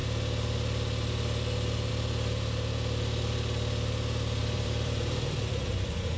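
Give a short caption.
Onan propane engine of a small Grove Stevedore mobile crane running steadily.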